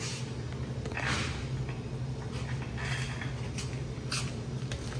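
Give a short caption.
Scattered light clicks, rustles and short scrapes of hand work on small transmission parts during reassembly, over a steady low hum.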